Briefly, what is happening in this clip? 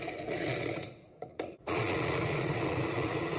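Marigold biscuits clatter into the plastic jar of an electric mini chopper.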